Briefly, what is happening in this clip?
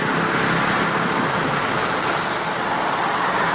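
Steady road traffic noise from cars.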